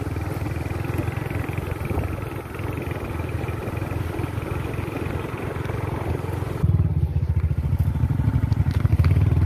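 Motorcycle engine running while being ridden, a fast even pulsing with road and wind hiss above it; about seven seconds in the engine gets louder and the hiss fades.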